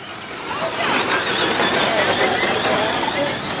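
Electric RC short-course truck's motor and gears whining at a high, wavering pitch, growing louder over the first second and then running steadily at speed.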